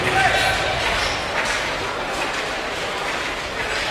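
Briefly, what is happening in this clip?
Crowd murmur and distant voices echoing in a sports hall during an indoor football match.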